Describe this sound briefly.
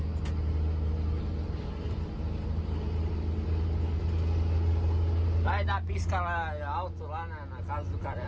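Steady low engine drone heard from inside a moving truck's cab on the highway, holding an even pitch throughout.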